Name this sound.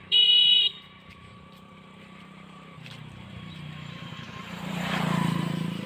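motor scooter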